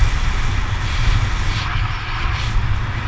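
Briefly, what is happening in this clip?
Wind buffeting the microphone of a moving camera: a loud, irregular low rumble with a thin hiss over it and a few faint ticks.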